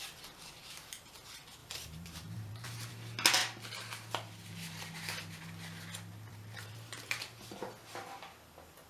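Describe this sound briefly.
Patterned paper being handled and curled around a pencil.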